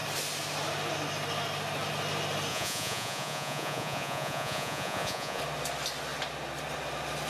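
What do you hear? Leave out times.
Automatic doypack stand-up pouch filling and capping machine running with a steady mechanical hum.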